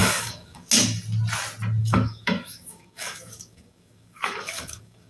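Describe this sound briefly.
Hands kneading soft wheat-flour chapati dough in a steel plate: faint soft thumps of the dough being pressed and pushed against the plate, with irregular sharp clicks scattered throughout.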